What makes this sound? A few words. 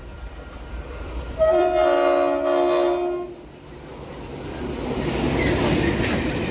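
diesel train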